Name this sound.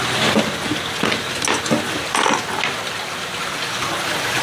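vehicle engine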